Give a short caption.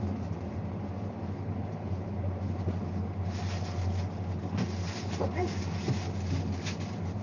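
A steady low hum with a constant noisy background.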